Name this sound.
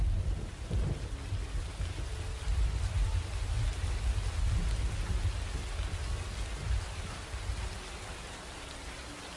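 thunderstorm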